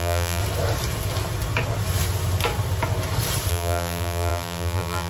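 Rice sizzling as it is stir-fried in oil in a wok, a wooden spatula scraping and stirring through it, with sharp taps of the spatula on the pan about one and a half and two and a half seconds in.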